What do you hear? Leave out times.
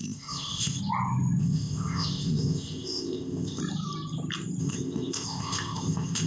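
Close-up chewing and mouth noises of a man eating fish by hand: repeated wet clicks and lip smacks. Small birds chirp in the background.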